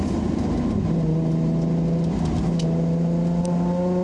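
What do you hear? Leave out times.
Nissan 350Z's 3.5-litre V6 engine heard from inside the cabin while lapping, over steady tyre and road noise.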